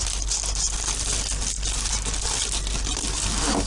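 A pink plastic cosmetic bag crinkling and rustling as it is unzipped and handled, with a sharp click near the end.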